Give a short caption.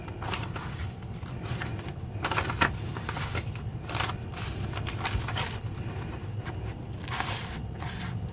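Paper rustling as the pages of a handmade paper notebook are turned and a paper tag is handled: short, irregular soft rustles and taps over a low steady hum.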